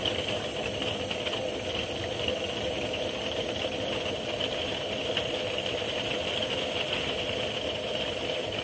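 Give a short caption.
Coleman pressurized liquid-fuel lantern burning with a steady hiss.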